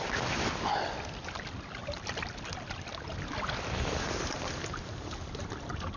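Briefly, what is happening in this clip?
A feeder rod being cast.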